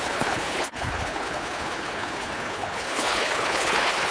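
Steady rushing of a river, with a brief break about a second in; the rush grows louder and brighter from about three seconds in.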